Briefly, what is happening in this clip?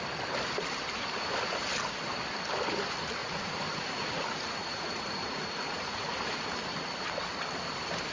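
Stream water flowing steadily.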